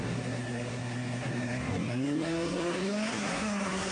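Drag-race cars, a Talon and a Toyota Supra, holding steady revs on the line, then launching about one and a half seconds in. Engine pitch climbs in rising sweeps and drops back at a gear change before climbing again.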